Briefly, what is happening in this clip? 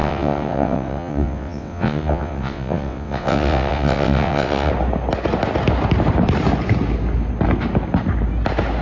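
Many fireworks going off at once.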